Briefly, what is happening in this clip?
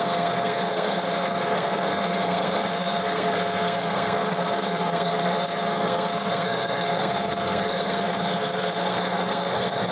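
TOS SN63B lathe turning a steel wheel hub with an insert tool: a steady cutting noise with a few steady whining tones from the running spindle and the chips coming off.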